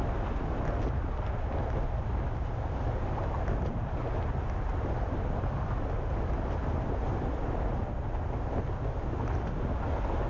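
Steady low rumble of road traffic running in the lanes alongside, mixed with wind noise on the microphone.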